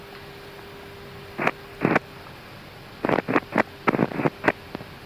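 Airbus A319 flight-deck background on final approach: a steady hiss with a faint steady hum. It is broken by short bursts of sound, twice about one and a half seconds in and then a quick cluster from about three to four and a half seconds in.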